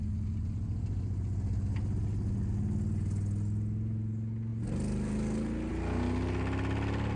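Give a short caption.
A 1976 Chevrolet Camaro's engine, heard from inside the cabin while driving.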